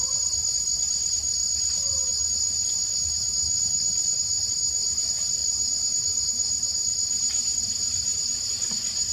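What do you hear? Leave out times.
Steady, high-pitched insect chorus drones without a break. Faint short chirping calls come now and then beneath it.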